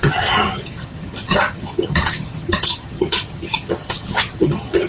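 A man chewing food with his mouth open, with wet lip-smacking, and chopsticks clicking against dishes now and then.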